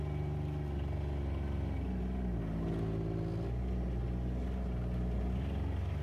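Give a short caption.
Off-road utility vehicle's engine running under load, heard from inside the cab.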